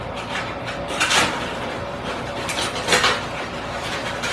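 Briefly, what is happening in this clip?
Scissors cutting through rolled brown craft paper, with paper rustling.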